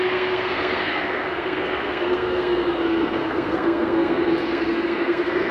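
Airbus A380's four Rolls-Royce Trent 900 turbofans heard from far off as the airliner climbs away after takeoff: a steady jet rush with a constant low hum.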